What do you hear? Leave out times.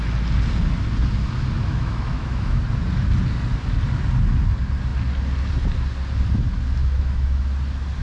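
Night thunderstorm.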